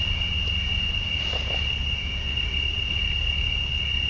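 Crickets trilling steadily in one unbroken high tone, over a low background hum.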